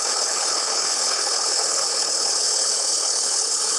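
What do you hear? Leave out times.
Two short knocks.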